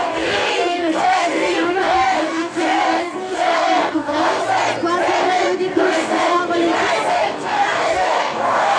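A large crowd of young people shouting and chanting together, many voices pulsing in a rhythm of about two shouts a second.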